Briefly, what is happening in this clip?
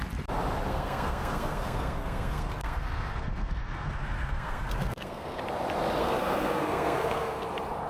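Wind blowing over the microphone of a cyclist's action camera while riding, a heavy low rumble.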